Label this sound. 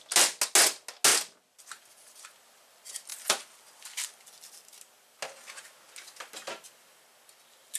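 blower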